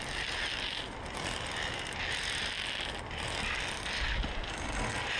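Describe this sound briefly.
Via ferrata lanyard carabiners scraping along and clinking against the steel safety cable. Rustling scrapes come first.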